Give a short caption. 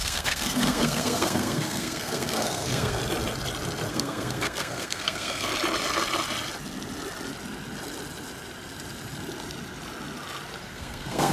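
Garden hose spray from a hand-held nozzle splashing on a Chevrolet Camaro's wheel and body panels, a steady gushing spatter that shifts as the jet moves over different surfaces.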